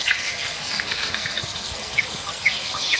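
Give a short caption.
Several songbirds singing, overlapping runs of rapid trills and short chirps.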